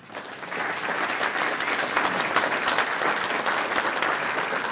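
Audience applauding: a large seated crowd clapping, swelling within the first second and then holding steady and loud.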